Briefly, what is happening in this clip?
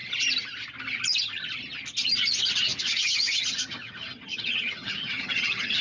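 A colony of budgerigars chirping and chattering all at once, many birds' calls overlapping in a dense, unbroken high chatter with short sharp clicks scattered through it.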